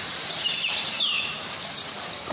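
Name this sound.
animal chirps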